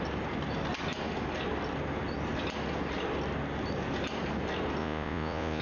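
Single-PE paper cup forming machine running: a steady mechanical din with regular clicks and clacks.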